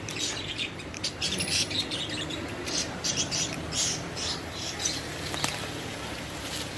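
Caged budgerigars chirping and chattering: many short, high chirps overlapping throughout, over a steady low hum.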